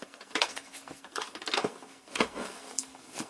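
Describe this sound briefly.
Hands working a plastic-cased APC CS-500 UPS and its power cords into a shelf cubby: irregular clicks, knocks and light clatter of plastic, with rustling cords in between. A faint steady hum runs underneath.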